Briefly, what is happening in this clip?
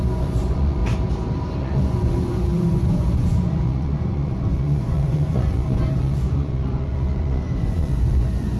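Tokyu Setagaya Line 300 series light-rail car running, heard from inside the car: a steady low rumble of motors and wheels with a few short clicks. A faint falling whine comes in as it slows into the station.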